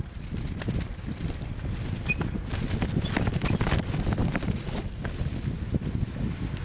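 Wind buffeting the microphone of a moving bike, a low, steady rumble, with scattered rattles and knocks as it rides over a rough dirt road, busiest in the middle.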